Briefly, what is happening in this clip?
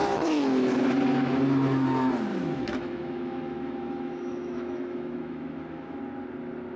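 BMW M4 GT3's twin-turbo 3.0-litre straight-six P58 engine at racing speed, passing close. Its pitch drops in several steps as it downshifts under braking.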